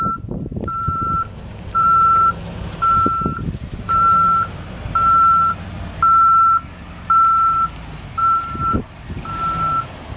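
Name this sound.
backup alarm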